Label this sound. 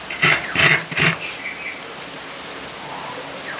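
dog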